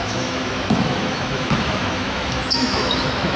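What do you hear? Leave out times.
Basketball bouncing on the court during play, a few separate knocks.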